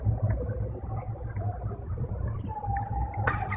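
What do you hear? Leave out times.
Steady low rumble of sports-hall background noise with faint distant voices.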